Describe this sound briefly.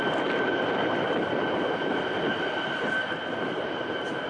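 Airbus A320 jet engines spooling up to takeoff thrust.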